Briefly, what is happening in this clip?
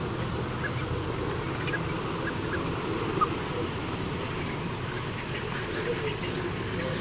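Steady natural ambience of an insect chorus, with a high trill that keeps breaking off and starting again. Scattered short sharp ticks stand out.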